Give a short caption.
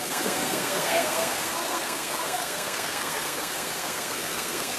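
Small waterfall and rocky stream rushing steadily, with people's voices over the water.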